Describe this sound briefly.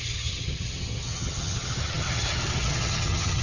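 Class 86 steam tank locomotive 86 1333-3 hissing loudly as it blows steam from its cylinder drain cocks while under way.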